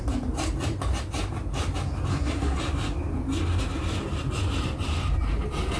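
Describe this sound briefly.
Utility knife blade cutting through a sheet of leather along a traced line, heard as faint, quick runs of scratchy ticks.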